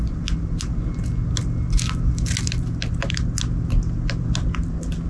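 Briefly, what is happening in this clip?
Eurasian tree sparrows pecking at mixed seed in plastic trays: irregular sharp taps of beaks on the tray and seeds cracking, sometimes in quick runs, over a low steady background hum.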